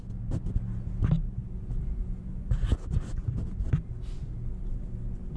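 A steady low hum with irregular knocks and clicks scattered through it, about a dozen, with a small cluster around the middle.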